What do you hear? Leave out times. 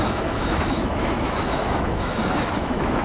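Loud, rushing roar of wind gusting against a tent.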